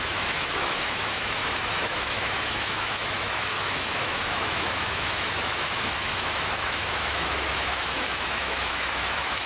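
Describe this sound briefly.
Heavy rain mixed with golf-ball-size hail pelting the pavement and grass, a steady dense hiss with no let-up.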